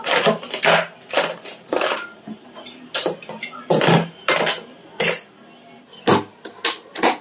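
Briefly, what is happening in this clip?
Hand tools (screwdrivers, pliers, tape measure) being put one after another into a Greenfield 19-inch plastic toolbox: an irregular series of sharp clacks and clatters of metal and hard plastic, some ten or more knocks, with short pauses between them.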